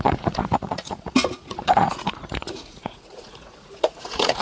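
Irregular light knocks and clatter of a tray of dishes and a small metal pot being handled and set down on the ground.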